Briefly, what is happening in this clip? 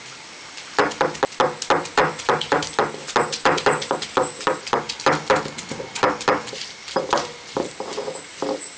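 Shallots being crushed with a stone roller on a wet stone grinding slab.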